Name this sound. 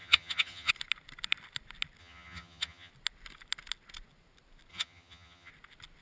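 binding strap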